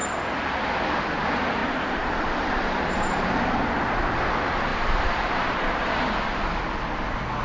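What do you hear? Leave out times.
Road traffic: cars passing one after another, the noise rising and fading with each one.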